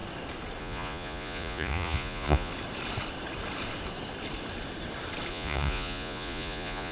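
River water rushing over a small rocky cascade, a steady wash of noise, with a few short knocks about one and a half to two seconds in.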